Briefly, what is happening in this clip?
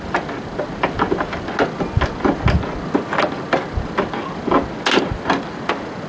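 Aviation tin snips cutting a downspout outlet hole in a rain gutter: a run of short, irregular snipping clicks as the jaws close bit by bit around the traced outline.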